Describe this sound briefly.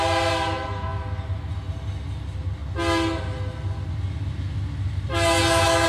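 Freight diesel locomotive's multi-chime air horn sounding for a road crossing.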